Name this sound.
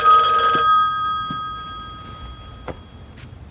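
telephone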